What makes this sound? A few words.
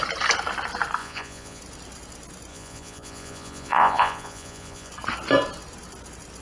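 pouring water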